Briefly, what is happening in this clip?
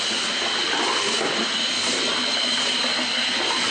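Milwaukee M18 battery drum drain snake running steadily with a high whine, its 7/8-inch cable turning in a floor drain, over a continuous rush of water.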